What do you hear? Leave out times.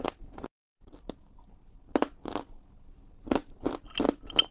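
Close-miked biting and chewing of crunchy pale blocks of dessert: dense, sharp crunching in quick runs, broken by several abrupt short silences.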